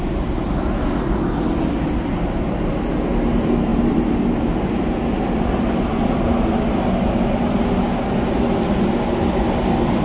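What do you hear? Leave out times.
Steady hum of a ferry's machinery on its open top deck, with wind rumbling on the microphone.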